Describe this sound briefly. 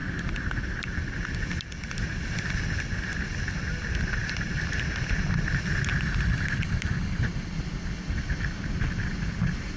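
Wind buffeting the microphone and water rushing past on the deck of a fast naval patrol boat running at speed. A steady high-pitched whine runs through it.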